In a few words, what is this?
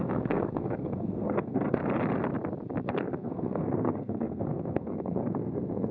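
wind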